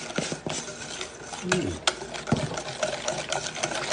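Metal wire whisk beating a runny filling in a glass mixing bowl: a rapid, irregular ticking of the wires against the glass.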